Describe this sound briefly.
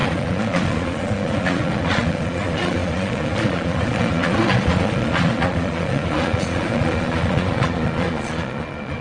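Tasrail Goliath cement train passing a level crossing.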